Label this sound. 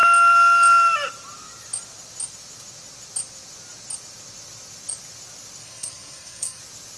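rooster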